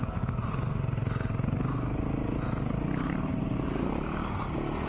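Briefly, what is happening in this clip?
Single-cylinder four-stroke KTM dirt bike engine heard from on board while riding, its revs rising and falling over and over with the throttle.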